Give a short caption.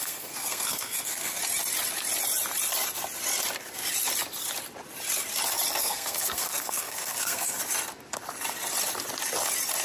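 WPL C24 1/16-scale RC crawler's small brushed motor and gears running, rising and falling in loudness as the truck crawls over rough ground, with scattered clicks and scrapes from the tyres and chassis.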